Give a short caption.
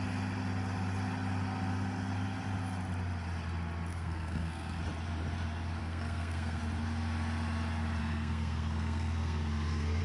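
John Deere tractor's diesel engine running steadily under load while mowing hay with disc mowers.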